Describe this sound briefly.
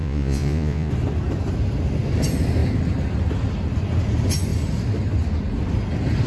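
Double-stack intermodal freight train's well cars rolling past close by: a steady, loud rumble of wheels on rail, with scattered sharp clicks now and then.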